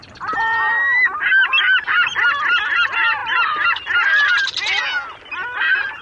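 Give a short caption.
A flock of birds calling, many calls overlapping. It opens with a quick run of short repeated calls and builds to a dense chorus.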